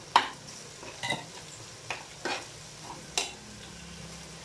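A steel spoon stirring thick crab masala in a non-stick kadai, with several short knocks of the spoon against the pan, over a faint sizzle of the frying masala.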